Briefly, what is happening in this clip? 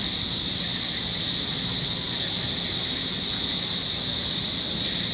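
Dusk chorus of tropical insects, crickets among them: a steady, unbroken high-pitched trilling in several layers. Faint distant calls are heard beneath it for a while mid-way.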